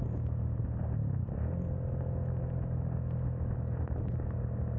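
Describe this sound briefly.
Motorcycle engine running steadily at highway cruising speed under wind rush and wet-road noise.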